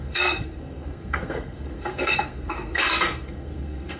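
Dishes and utensils knocking and clinking as they are handled: four separate sharp clinks, the first, about half a second in, the loudest and ringing briefly.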